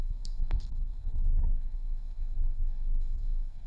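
Camera handling noise as the handheld camera is moved down: a loud, uneven low rumble with a few faint ticks.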